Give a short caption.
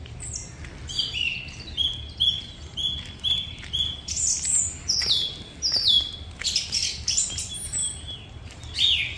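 Small songbirds chirping and singing in the trees, many quick high notes and short trills overlapping and repeating.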